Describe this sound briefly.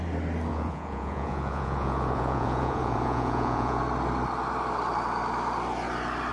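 Case IH Magnum 7210 tractor's six-cylinder diesel engine running steadily while it pulls a large square baler through straw.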